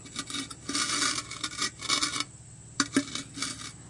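Steel differential cover being worked into place against the axle housing flange. It scrapes and rubs in two short stretches, then gives two light metallic clicks about three seconds in.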